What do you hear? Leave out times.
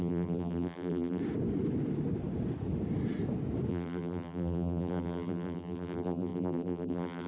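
Wind buffeting the microphone, a steady low rumble that rises and falls in strength.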